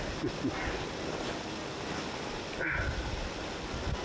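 A few brief vocal calls over a faint even background, the loudest one short call about three seconds in.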